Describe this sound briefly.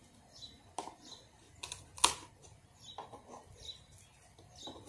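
Scattered clicks and clinks of hand tools, screws and plastic light covers being worked loose from a camper's aluminium siding.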